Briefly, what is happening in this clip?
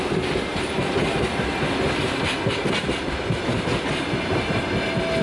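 Passenger coaches of a train rolling past close by at speed, their wheels clattering over the rail joints in a fast, steady clickety-clack.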